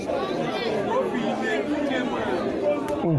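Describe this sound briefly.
A crowd of spectators talking and shouting over one another, many voices at once.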